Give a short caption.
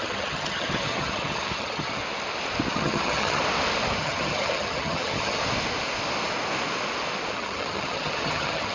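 Small waves washing onto a sandy beach and around limestone rocks: a steady surf wash, with some wind.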